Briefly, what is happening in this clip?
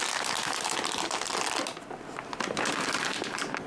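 A plastic bag full of meringue crinkling as hands lift it out of a glass and work it, in two loud spells of crackly rustling.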